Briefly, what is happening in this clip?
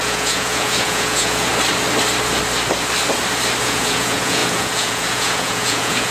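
Steam train heard from a passenger coach behind C58 239 as it works up the grade: a steady, loud rush of locomotive steam and wheels running on the rails, with faint irregular ticks and a thin steady tone underneath.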